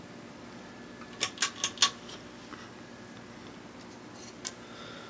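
30-inch Craftmade Piccolo ceiling fan running quietly, its motor hum barely audible. A quick run of four light clicks comes about a second in, and one more click about four and a half seconds in.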